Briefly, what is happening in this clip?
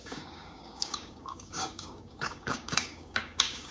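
Close-miked chewing of a mouthful from a Chipotle chicken al pastor bowl, with irregular soft clicks and smacks of the mouth.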